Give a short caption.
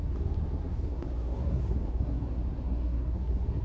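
Steady low rumble of a SEPTA Market-Frankford Line train car, heard from inside the car as it rolls slowly along the tracks.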